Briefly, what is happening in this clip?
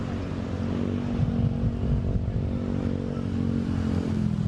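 Twin-engine jet airliner's engines running loud as it rolls along a wet runway, a steady rushing roar with a droning engine tone underneath.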